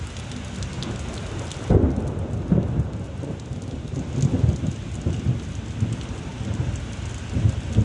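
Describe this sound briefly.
Steady rain falling.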